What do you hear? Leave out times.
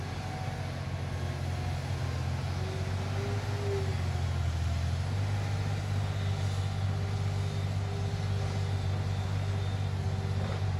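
Liebherr 964 hydraulic excavator working, its diesel engine running under load with a steady hydraulic whine as it digs and swings.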